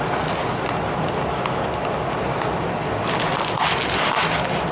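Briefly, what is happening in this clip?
A mailer envelope rustling and crinkling as it is handled and sliced open with a Spyderco Domino folding knife.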